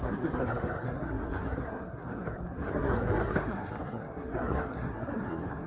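Wind buffeting the microphone: a loud, rough rumble that swells and eases in gusts, heaviest a little past the middle.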